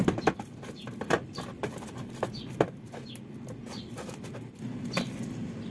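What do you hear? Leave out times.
Plastic grocery bags rustling and fruit and packages knocking against a refrigerator's plastic crisper drawer as groceries are loaded into it, with irregular knocks and bumps throughout.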